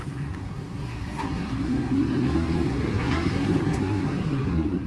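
Garbage truck's diesel engine revving up and then easing back down over a steady low rumble, with a few faint knocks.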